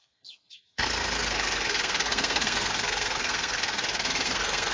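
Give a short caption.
A steady engine running noise.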